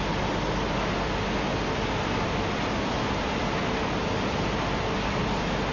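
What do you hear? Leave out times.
Loud, steady din of cherry-processing machinery and conveyors, with a constant low hum.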